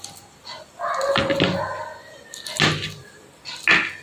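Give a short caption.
Kitchen knife cutting soft steamed rice dumplings on a wooden chopping board.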